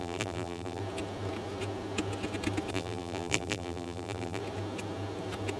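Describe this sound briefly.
Mini carving chisel cutting small chips out of a wood block: irregular sharp clicks and light scraping.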